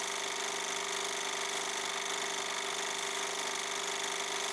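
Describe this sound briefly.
Film projector running: a steady motor hum with a fast, even clatter of the film transport.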